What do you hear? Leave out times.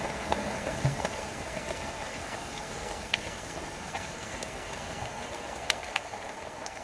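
Underwater sound picked up by a submerged GoPro.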